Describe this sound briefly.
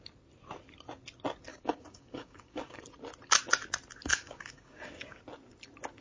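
Close-miked eating of pani puri: crisp puri shells crunching under the teeth, with steady chewing in between.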